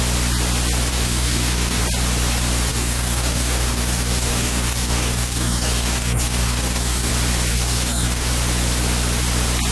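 Steady static hiss with a low electrical hum underneath, and no other clear sound.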